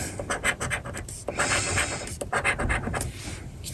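Coin scratching the coating off a lottery scratchcard: faint, short, irregular scraping strokes.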